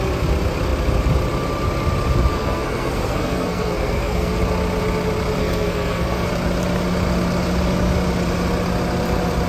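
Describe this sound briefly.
Excavator's diesel engine running steadily, its pitch drifting a little as the hydraulics work.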